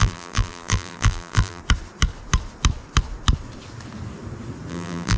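A quick run of about a dozen sharp blows, evenly spaced at roughly three a second, like a hatchet or mallet striking wood. After a pause of almost two seconds come two more blows close together.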